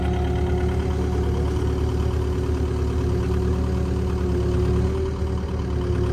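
Kubota KX080-4 excavator's diesel engine running steadily while its bucket digs into the ground, with a steady whine over the engine note.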